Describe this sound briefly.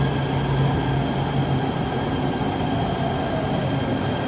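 Los Angeles Metro light-rail train pulling into the station and gliding along the platform. It rumbles steadily over a low hum, with a whine whose several tones fall in pitch as the train slows, and a thin steady high tone.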